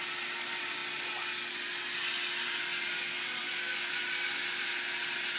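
Electric can opener running steadily as it cuts around a can lid, with a slight rise in loudness about one and a half seconds in.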